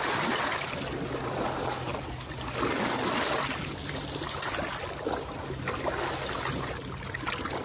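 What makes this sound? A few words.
waves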